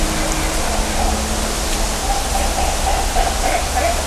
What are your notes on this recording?
Great cormorant colony along a river in rural Japan. Recording ends at 13:00 as a distant factory siren announces the end of lunch break. Recorded with EM172 stereo mics attached to a large tree, Sony ECM M10 recorder.